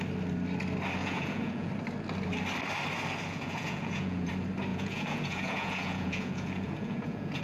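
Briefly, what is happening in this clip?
Long-reach demolition excavator's diesel engine running steadily while its crusher jaws bite into the building's concrete walls.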